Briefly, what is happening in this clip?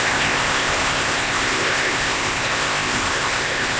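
Shallow mountain river, the upper Noguera Pallaresa, flowing over rounded stones and small riffles with a steady babbling rush of water.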